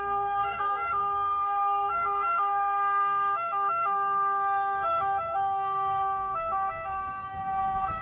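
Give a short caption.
Ambulance sirens sounding continuously, more than one at once, their two-tone high-low notes stepping back and forth.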